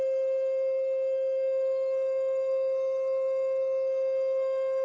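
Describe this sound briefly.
E.D. Bullard 3H27 "Weltex" outdoor warning siren sounding the steady Alert signal: one loud, unchanging pitch with strong overtones.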